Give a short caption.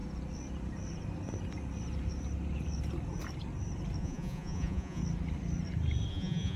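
Pond water sloshing as a man wades and drags a fine-mesh fishing net through it, under a steady low rumble.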